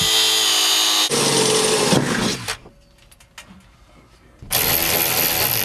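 Angle grinder cutting metal, a harsh grinding noise with a steady whine, winding down a little after one and a half seconds in. After a short lull with a few light clicks, a cordless ratchet runs near the end, driving a bolt on the steel frame.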